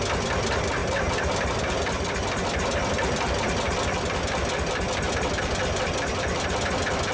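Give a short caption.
Single-cylinder two-stroke hot-bulb tractor engine idling steadily, with an even, rapid beat of firing strokes.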